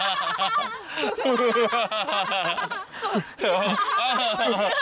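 Several people, a man and women, laughing together in a long fit of overlapping laughter, with a brief lull about three seconds in before it picks up again.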